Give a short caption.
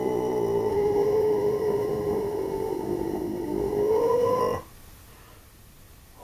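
A person's voice holding long, low sustained notes, four of them separated by short pauses, its main resonance drifting slowly up and down, as a practised vocal technique.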